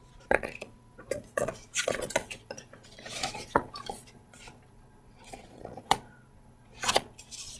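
Hardcover picture book being handled and its page turned: faint paper rustles mixed with light taps and clicks, in two clusters, one in the middle and one near the end.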